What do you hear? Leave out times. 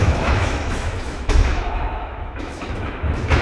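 Kicks landing on padded kick shields: several heavy thuds at irregular intervals.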